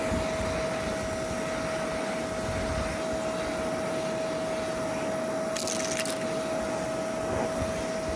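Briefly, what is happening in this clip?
Bissell Zing bagless canister vacuum running steadily on a lawn, its motor giving a constant whine over a rushing of air.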